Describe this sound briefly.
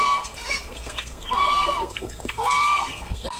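Chickens clucking.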